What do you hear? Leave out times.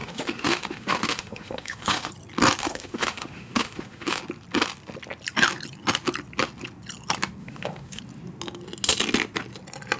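Close-miked biting and chewing of strawberry tanghulu.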